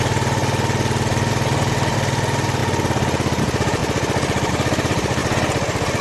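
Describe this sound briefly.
Motorcycle engine running steadily while being ridden.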